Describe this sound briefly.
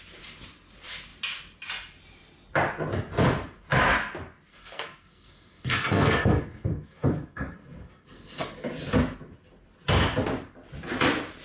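An IKEA HJÄLPA clothes rail and its bracket knocked and clicked against a wardrobe frame while being fitted.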